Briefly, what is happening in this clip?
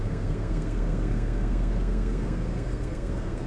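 Scania K230IB coach's Scania DC9 230 hp diesel engine running, loud and steady, its low engine note changing pitch several times as the revs rise and fall.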